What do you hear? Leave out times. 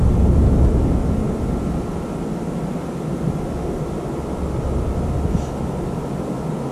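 Low, gusty rumble of wind buffeting the camera microphone.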